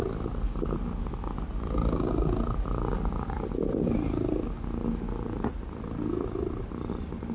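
Calico cat purring faintly, the purr swelling and fading every couple of seconds. A single sharp click is heard about two-thirds of the way through.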